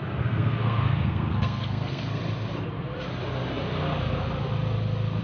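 A motor vehicle engine running with a steady low hum.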